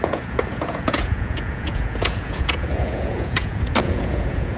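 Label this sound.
skateboard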